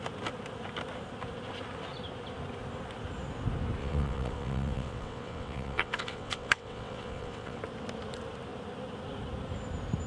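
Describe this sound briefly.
Honeybees buzzing steadily around an opened nuc box of wild colony bees.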